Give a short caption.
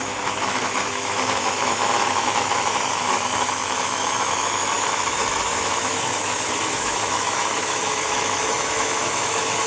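Electric drill running steadily with a small 3–4 mm bit, boring a cable hole through a fibreglass rear roof spoiler.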